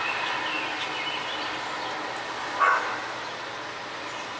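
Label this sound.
dog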